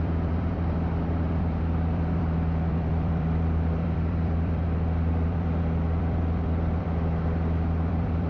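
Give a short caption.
Cessna 152's four-cylinder Lycoming O-235 engine and propeller running steadily in cruise flight, heard inside the cabin as a loud, even drone.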